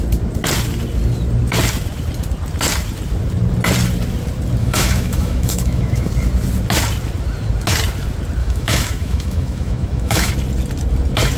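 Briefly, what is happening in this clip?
A large L6 steel camp chopper knife chopping through vines and brush to clear a path.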